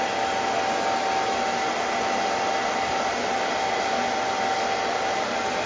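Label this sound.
hair dryer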